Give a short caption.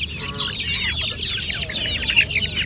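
A flock of young kampung chickens (ayam KUB) peeping and clucking as they peck at a pile of wet feed, a dense chorus of overlapping high-pitched peeps.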